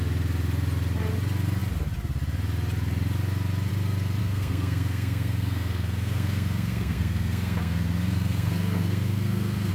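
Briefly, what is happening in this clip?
Side-by-side UTV engine running steadily at low speed under load as the machine crawls over rocks, heard from the driver's seat.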